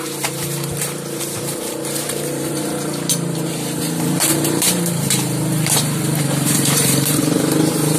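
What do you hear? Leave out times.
Cardboard and packing tape being ripped and pulled apart by hand to open a shipping box: scattered crackling tears and rustles.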